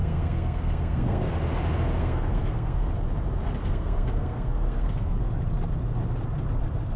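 Truck engine running and road noise, heard from aboard the moving truck. The engine note shifts about two and a half seconds in and again later.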